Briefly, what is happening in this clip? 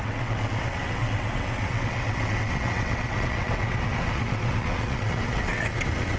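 2004 Goodman 3.5-ton heat pump outdoor unit running steadily in heat mode: the Copeland reciprocating compressor hums low under the steady rush of the condenser fan, with a thin high tone on top. A few brief knocks and dips break in along the way.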